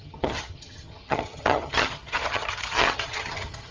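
Cardboard packaging and a plastic bag being handled and opened, with rustling and a string of sharp crunching noises; near the end the breaded chicken pieces are tipped out of the bag onto a baking tray.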